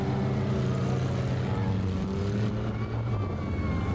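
Engines of several small off-road jeeps running steadily as they drive in convoy over loose sand, their pitch shifting slightly as they change speed.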